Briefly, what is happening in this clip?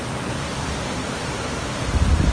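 Dyserth Waterfall, the River Ffyddion falling over a 70-foot ledge: a steady, even rush of falling water.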